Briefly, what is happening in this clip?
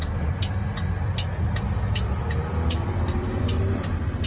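Mack semi truck's diesel engine pulling hard, its revs climbing and dropping several times as the driver floats the 10-speed manual transmission up through the gears without the clutch.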